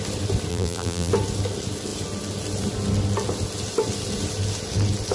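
Shredded cabbage and sliced onions sizzling in hot oil in a nonstick pan, stirred with a wooden spatula, with a few light scrapes. A low hum comes and goes underneath.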